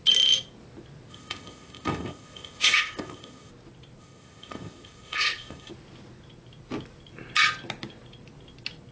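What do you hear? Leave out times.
Plastic knobs being pulled off a DJ mixer's control shafts and dropped into a stainless steel parts tray.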